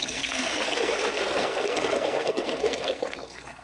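Water poured from a plastic pot into a metal cooking pot: a steady splashing pour that starts abruptly and tapers off in the last second.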